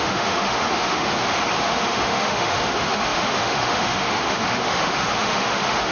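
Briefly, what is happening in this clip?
BNSF double-stack intermodal freight train rolling past with a loud, steady noise of its wheels on the rails.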